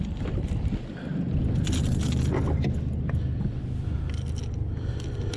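Metallic clicking and jangling of a crankbait's treble hooks and pliers as a small bass is unhooked by hand. Under it runs a steady low hum from the trolling boat's motor, which grows stronger about a second in.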